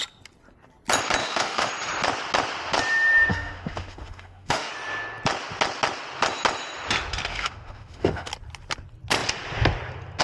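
A shot timer's short start beep, then about a second later rapid gunfire begins, with steel targets clanging and ringing between shots. There is a brief pause about four seconds in before the shooting resumes.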